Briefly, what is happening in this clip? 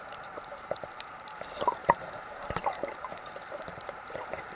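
Underwater sound as picked up by a camera in a waterproof housing: a steady muffled hiss and hum with scattered sharp clicks.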